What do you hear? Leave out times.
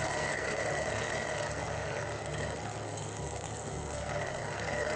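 Stick (SMAW) welding arc from a 3/32-inch E6010 electrode crackling steadily while running a root pass on 2-inch Schedule 80 carbon steel pipe.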